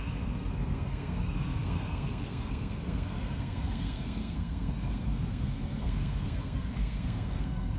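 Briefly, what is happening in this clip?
Car interior road and engine noise while driving.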